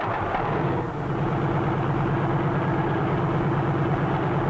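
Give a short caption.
Light piston-engined helicopter running on the ground with its rotor turning, warmed up and ready for takeoff.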